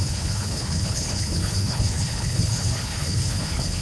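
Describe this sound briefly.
Steady chorus of insects in the forest, a constant high trill, over a low rumbling background.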